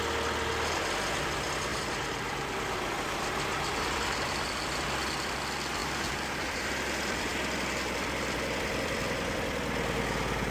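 Freshly rebuilt Ford Model T four-cylinder flathead engine running steadily on a test stand during its first run after a full rebuild. It picks up speed and gets a little louder near the end.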